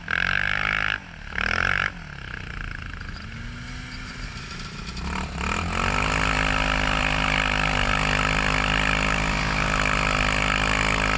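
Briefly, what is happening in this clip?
TGB Blade 550 ATV engine running while the quad rides over snow.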